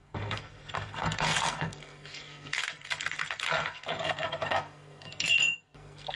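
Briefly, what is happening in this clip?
A plastic shaker bottle is shaken hard in two spells to mix a protein coffee.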